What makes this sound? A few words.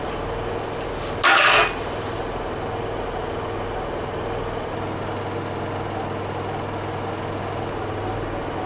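whoosh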